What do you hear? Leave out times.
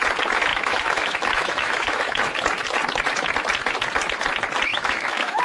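Audience applauding and cheering to welcome a band on stage, with a few short shouts among the clapping.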